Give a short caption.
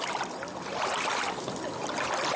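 Small waves washing onto a shallow sandy beach.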